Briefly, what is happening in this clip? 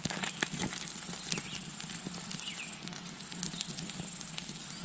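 Insects in summer grass: a steady high trill and a low buzz like flies.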